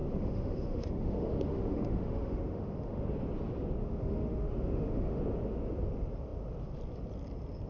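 A steady low rumbling noise, with a brief rising chirp at the start and a couple of faint sharp clicks about half a second in and near the end.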